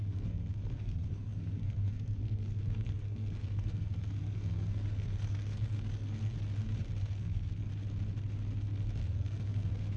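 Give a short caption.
A car driving in the rain: a steady low drone from the car under a constant hiss of rain.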